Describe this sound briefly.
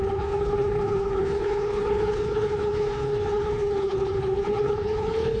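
A seven-inch FPV quadcopter's four brushless motors (Emax Eco II 2806.5 spinning HQ 7x3.5x3 tri-blade props) whine in fast cruising flight.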